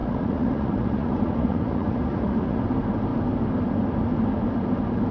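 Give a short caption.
An idling engine: a steady, unbroken low drone with a hiss over it.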